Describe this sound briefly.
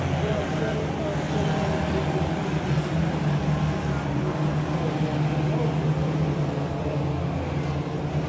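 Several Ministox (Mini-bodied oval racing cars) running together around the track, a steady mixed engine drone whose pitches waver as the cars accelerate and lift through the bends.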